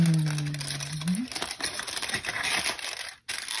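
A drawn-out hummed "mmm" that rises at its end, then aluminium foil crinkling as a foil cover is pulled off a bowl and crumpled.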